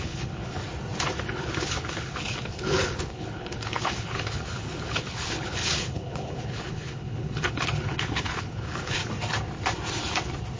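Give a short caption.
Paper pages and tags of a handmade notebook being turned and handled: faint rustles and soft flicks at irregular moments, over a steady low room hum.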